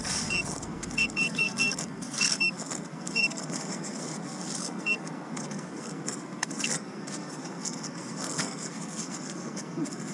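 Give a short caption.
Handheld metal-detector pinpointer beeping in short high beeps, singly and in quick runs of two to four, as it is probed into a hole in sandy beach gravel.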